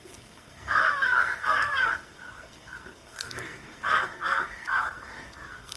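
A crow cawing: two harsh caws about half a second in, then a run of three more about three and a half seconds in.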